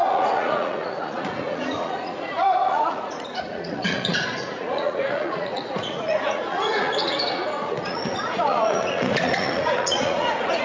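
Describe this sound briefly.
A basketball dribbled on a hardwood gym floor during live play, over players and spectators shouting and calling, echoing in a large gym.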